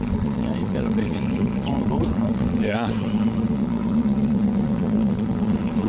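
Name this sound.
boat engine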